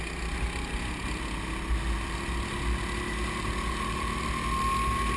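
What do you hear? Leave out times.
Go-kart engine heard onboard.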